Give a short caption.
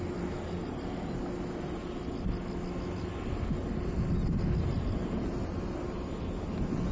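Grass insects trilling steadily at a high pitch over the low rumble of mountain wind and large wind turbines turning.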